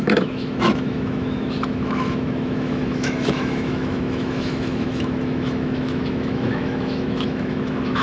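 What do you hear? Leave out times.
Knocks, clicks and scrapes of hands working a blower wheel loose and pulling it off the fan motor shaft of a Coleman Mach rooftop RV air conditioner.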